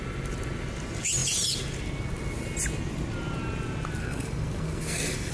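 A macaque's brief, high-pitched squeal about a second in, over a steady low background hum.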